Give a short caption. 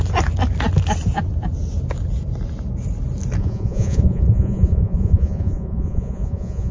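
Low, steady rumble of a car driving, heard inside the cabin.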